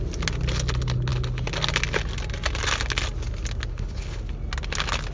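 Plastic wrapper of a packaged bun crinkling as it is handled and torn open.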